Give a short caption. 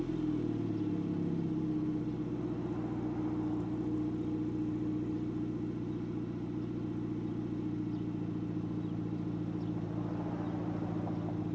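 A Cadillac ATS's 2.0-litre turbocharged four-cylinder idling steadily through a CORSA cat-back exhaust.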